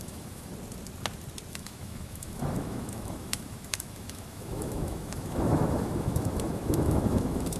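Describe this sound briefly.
Steady rain falling, with several low rolls of thunder.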